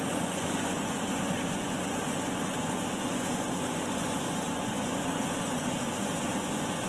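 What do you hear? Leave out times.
Light aircraft's piston engine and propeller droning steadily, heard from inside the cabin on approach.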